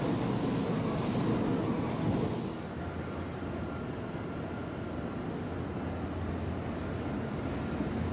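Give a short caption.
A moving S-Bahn electric train.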